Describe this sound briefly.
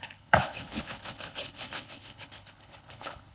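Rubber ink roller (brayer) rolled through tacky printing ink on a glass plate.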